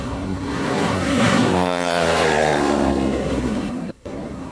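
An engine passes by, growing louder and then falling steadily in pitch as it goes. The sound cuts off abruptly about four seconds in.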